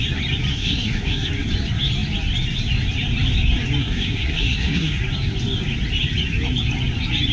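Many caged red-whiskered bulbuls singing at once: a dense, unbroken chorus of overlapping chirps and warbles, over a low background rumble.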